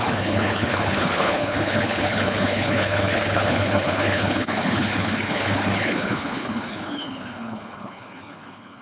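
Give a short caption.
Dyson DC33 upright vacuum cleaner's motor running steadily with a high whine.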